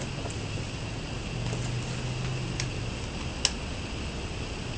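Three short, sharp metal clicks from the crank block and bull gear inside an Atlas 7B metal shaper being handled and shifted by hand, the last near the end, over a low steady hum.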